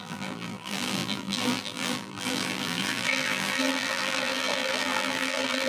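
Water poured from a 5-litre plastic bottle into a small glass aquarium, splashing onto a pad laid on the substrate as the new shrimp tank is filled. The pour starts uneven and becomes a steadier, louder stream about three and a half seconds in.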